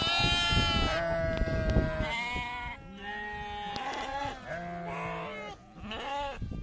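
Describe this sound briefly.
Several sheep bleating, their calls overlapping one after another.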